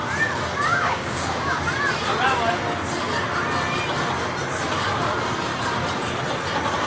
W 40th St, New York, NY, USA - Le Carrousel, Bryant Park
"Le Carrousel in Bryant Park, specially created to complement the park's French classical style, is an homage to both European and American carousel traditions."